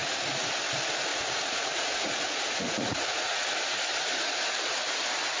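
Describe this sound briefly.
Steady workshop machinery noise, an even hiss-like running sound with a faint high whine.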